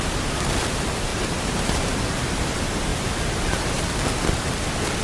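Steady rushing noise of a stadium's field sound, with no distinct events.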